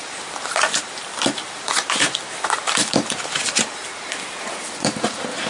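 Laminated playing cards being dealt onto a table and picked up: scattered light clicks and plastic crinkles as the cards slap down and rub against one another.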